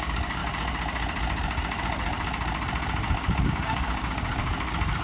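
Tractor diesel engine idling steadily, with a brief thump about three seconds in.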